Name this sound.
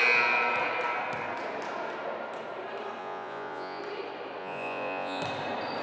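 volleyball game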